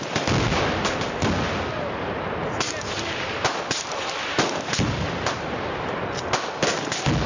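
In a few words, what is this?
gunfire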